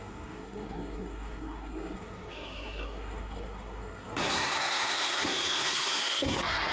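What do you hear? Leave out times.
Solid-fuel rocket motor of a Topol-M intercontinental ballistic missile at launch.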